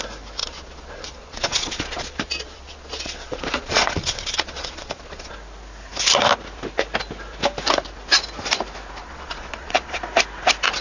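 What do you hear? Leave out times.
Scattered clicks, taps and short scrapes of hand work on a plywood saw table: a thin wooden strip and measuring tools (tape measure, pencil, combination square) being handled, marked with and set down.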